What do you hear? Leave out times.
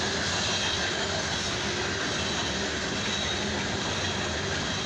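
Loaded coal hopper cars of a CSX freight train rolling past, a steady loud noise of steel wheels running on the rails.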